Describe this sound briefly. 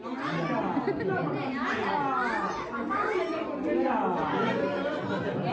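Chatter of a group of adults and children talking over one another.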